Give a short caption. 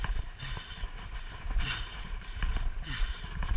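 Mountain bike ridden over a bumpy grass and dirt track: a continuous rattle of the bike over rough ground with many sharp knocks, over a low rumble.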